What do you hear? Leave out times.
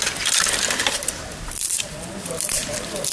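Dry twigs snapped by hand, a run of sharp, irregular cracks. Later, dry twigs and sticks rustle and knock against brick as they are laid into a small brick fire hearth.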